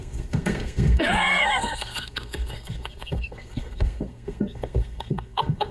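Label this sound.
cat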